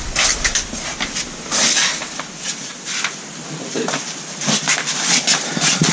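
Scattered light clicks, taps and rustling from a person moving about and handling things, including footsteps on concrete, with no steady machine sound.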